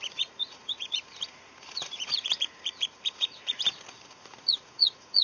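Baby chicks and newly hatched ducklings peeping in a brooder: many short, high calls in quick succession, several sliding down in pitch.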